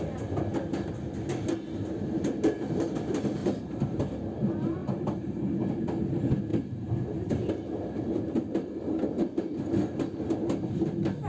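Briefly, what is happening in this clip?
A passenger train's carriages rolling into a station. The wheels clatter steadily over the rail joints, with a brief wheel squeal a few times.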